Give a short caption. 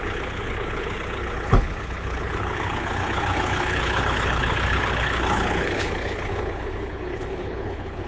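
Kioti tractor's diesel engine idling steadily.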